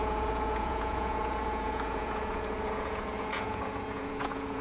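Forklift engine running at a steady speed with a steady whine over it, while the lifted drive shaft is handled; a couple of light knocks come in near the end.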